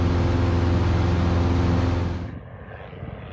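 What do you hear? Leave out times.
Light single-engine airplane's piston engine and propeller running steadily at climb power, heard loud inside the cabin.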